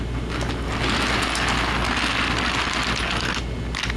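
Thomas & Friends Take-n-Play Hank toy engine and its trucks pushed by hand along plastic track, the wheels rolling with a steady rattle and a few sharp clicks. The rattle grows a little louder from about a second in.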